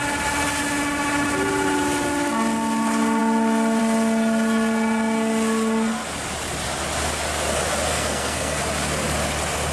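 Boat horns blowing long, steady notes, a second, lower horn joining about two and a half seconds in; both stop together about six seconds in, leaving the rush of churning water and a low engine rumble, and a horn sounds again near the end.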